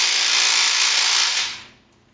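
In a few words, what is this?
drill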